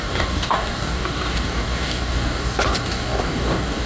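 A few knocks and clatters of hard plastic being handled, the loudest about three seconds in, over a steady low hum.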